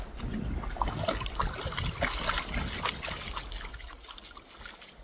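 Water splashing and trickling: a run of small irregular splashes that thins out and fades near the end.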